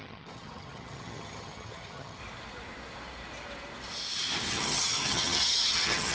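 Small steam tank locomotive: a low steady hiss and rumble at first, then from about four seconds in a loud hiss of steam escaping from its open cylinder drain cocks as it moves off.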